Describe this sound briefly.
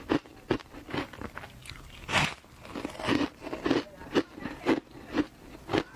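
Crunching bites and chewing of a block of frozen shaved ice dusted with matcha powder.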